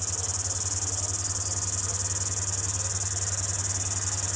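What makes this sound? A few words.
diesel locomotive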